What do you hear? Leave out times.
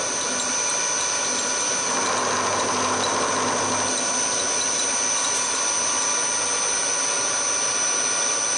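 Hafco HM 54GV milling machine running.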